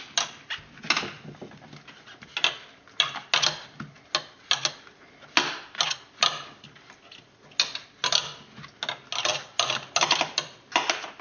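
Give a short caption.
Irregular clicks, taps and rustles of wiring being handled by hand and pulled through a rubber wiring boot in a truck door jamb.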